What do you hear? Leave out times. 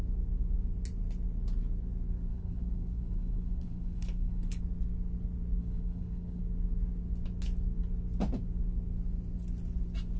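A steady low hum runs throughout, with a handful of small, sharp clicks scattered through it.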